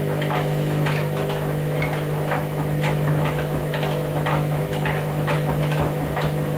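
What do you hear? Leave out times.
Candy Grand'O Vita washing machine tumbling a load: a click.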